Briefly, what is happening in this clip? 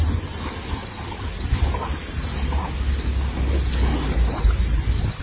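A horse chewing a peppermint treat cake.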